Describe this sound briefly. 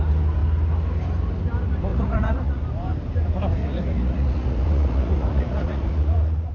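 Roadside ambience: a steady low rumble of traffic on a highway, with people's voices talking in the background.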